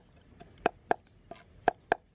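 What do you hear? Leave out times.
Cleaver chopping garlic on a thick wooden chopping board. A few separate sharp knocks come first.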